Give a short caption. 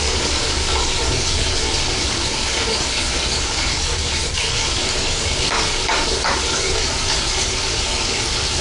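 Water tap running steadily, its stream falling into a partly filled plastic bucket.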